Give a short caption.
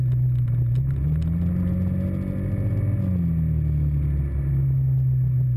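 ATV engine running close up while the quad is ridden, its pitch rising and falling with the throttle.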